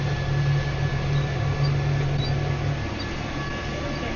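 John Deere tractor's diesel engine droning steadily, heard from inside the cab while it pulls a disc harrow through field stubble. The drone eases a little about three seconds in.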